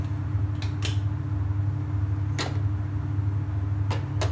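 Kitchen handling sounds at a gas stove: a handful of short sharp clicks and clinks from a steel pot and ladle being moved, and a red spark gas lighter being used, over a steady low hum.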